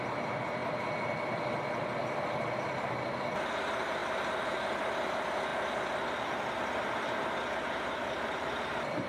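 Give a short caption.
JR Hokkaido KiHa 261 series diesel train idling at the platform, a steady engine hum.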